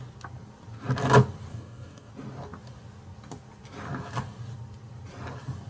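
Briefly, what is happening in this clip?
A hairbrush being pulled through long hair: a few short brush strokes.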